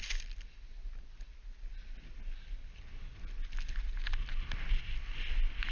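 Wind buffeting the camera's microphone while riding fast through deep powder snow, with the hiss of snow spray and sliding. A loud burst of hiss as snow spray covers the camera right at the start, and the hiss builds again in the second half with a few sharp clicks.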